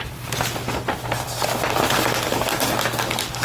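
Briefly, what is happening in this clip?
Potting mix being handled in a clear pot during repotting.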